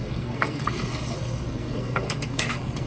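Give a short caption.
Deep-frying at a scallion-pancake stall: a steady sizzle of hot oil, with a scatter of sharp clicks from metal tongs against the wire rack and fryer, over a low steady hum.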